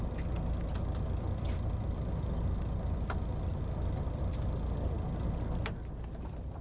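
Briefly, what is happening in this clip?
Fishing boat's engine running with a steady, loud low rumble and scattered sharp clicks.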